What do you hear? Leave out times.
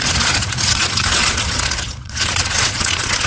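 Thin pattern paper crinkling and rustling as it is folded into pleats and cut with scissors.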